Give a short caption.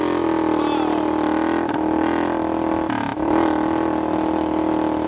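1986 Honda TRX200SX single-cylinder four-stroke ATV engine, fitted in a converted golf cart, running steadily under throttle as the cart drives.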